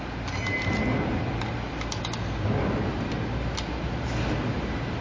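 Scattered light clicks and taps of a screwdriver and small parts being handled on a DeWalt D25871 jackhammer's plastic motor housing during reassembly, a couple of soft thumps among them, over a steady low background rumble.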